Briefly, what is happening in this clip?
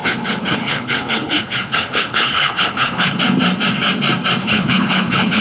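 ESU LokSound V4.0 sound decoder in an Oxford Rail 00 gauge Adams Radial 4-4-2T tank engine model, playing a steady, rapid beat of steam exhaust chuffs through its small speaker, with the hum of the model's motor and wheels underneath.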